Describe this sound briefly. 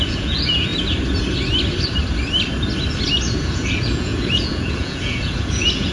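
Small birds chirping: many short, quick calls come one after another over a steady low background rumble.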